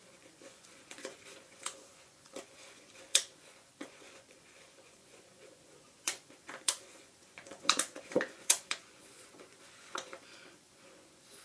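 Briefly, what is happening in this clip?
Electrical tape being pulled and wrapped around a bottle cap by hand, giving scattered sharp clicks and snaps at irregular intervals.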